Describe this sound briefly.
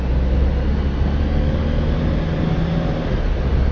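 4x4 driving slowly up a wet gravel trail: the engine runs with a steady low rumble over tyre and wind noise on the hood-mounted microphone.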